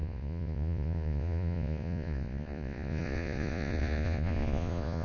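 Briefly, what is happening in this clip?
A motor vehicle driving past.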